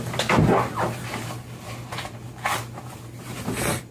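Soft clothing rustle and a few light scrapes as a Kydex appendix inside-the-waistband holster is slid into the front of a pair of jeans and its heavy-duty plastic clip is pushed over the waistband.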